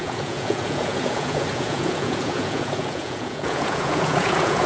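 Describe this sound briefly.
Small mountain stream running over rocks.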